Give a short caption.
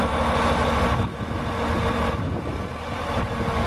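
Sterling L9500 crane truck's Caterpillar C12 inline-six diesel engine running steadily.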